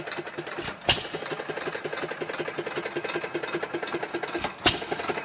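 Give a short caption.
1919 Jaeger hit-and-miss engine running while driving two ice cream freezers by belt.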